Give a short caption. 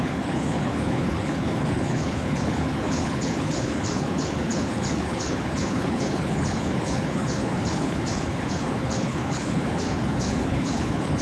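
Rainforest ambience.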